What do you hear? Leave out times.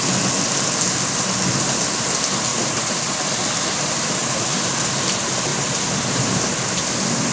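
Heavy rain pouring steadily onto pavement and roofs in a downpour, with low rumbles of thunder now and then.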